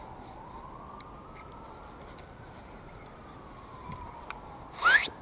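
An emergency-vehicle siren wailing slowly, its pitch rising and falling over a few seconds at a time. About five seconds in, a short, loud sharp sound with a quick upward sweep in pitch breaks in over it.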